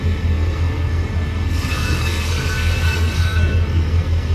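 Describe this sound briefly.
Container freight train's wagons rolling past with a steady low rumble of wheels on rail.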